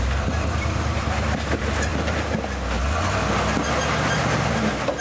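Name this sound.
vehicle engine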